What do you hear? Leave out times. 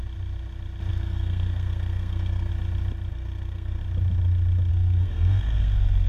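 A car driving slowly, heard from inside the cabin as a steady low rumble of engine and tyres with a faint steady hum.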